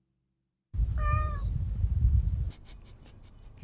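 About a second in, a cat meows once, briefly, over a loud low rumble, followed by a few light clicks.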